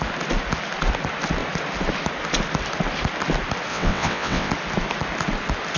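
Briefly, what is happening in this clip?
A hiker's footsteps crunching on a gravel trail at a steady walking pace: a continuous run of small crunches and clicks over a steady hiss.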